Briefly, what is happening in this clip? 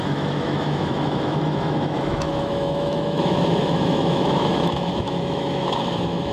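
Yamaha snowmobile engine running steadily while the machine travels over snow and lake ice.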